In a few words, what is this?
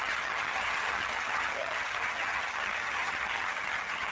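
audience applause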